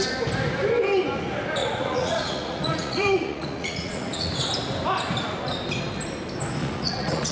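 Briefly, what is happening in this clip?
A basketball dribbled on a hardwood gym floor during play, with sneakers squeaking and players calling out, in a large gym.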